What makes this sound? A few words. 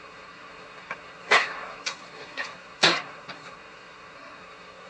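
metal striking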